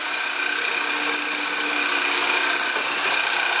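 Turbocharged 2.0 TSI inline-four idling steadily after its fuel injectors were replaced, running evenly with no misfiring cylinders.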